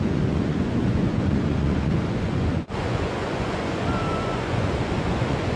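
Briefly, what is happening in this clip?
Rough North Sea surf breaking on a sandy beach, a steady rush mixed with wind on the microphone.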